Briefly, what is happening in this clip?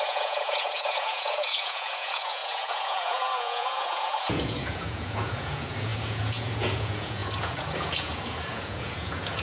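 Kitchen tap running into a stainless steel sink, with splashing and scrubbing as a cap is rinsed and brushed under the stream.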